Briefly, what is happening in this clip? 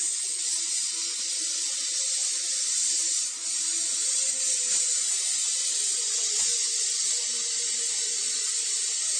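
Gas torch flame hissing steadily as it melts lead to fuse the plate lugs of a lead-acid battery cell into a connecting strap.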